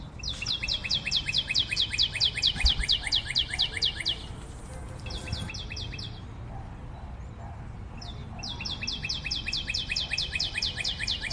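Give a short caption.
A bird's rapid trill.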